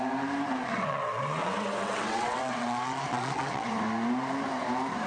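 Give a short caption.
Off-road buggy engine revving hard as the buggy spins donuts, its tyres squealing and scrabbling on the pavement.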